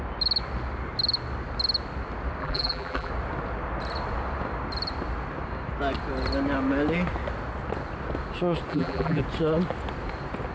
Cetatuia Park, Klausenburg, Rumänien - Cluj, Cetatuia, evening crickets
At the cetatuia hill. The sounds of local crickets in the evening.
international city scapes - field recordings and social ambiences